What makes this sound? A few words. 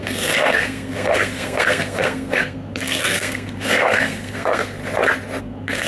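mixing bowl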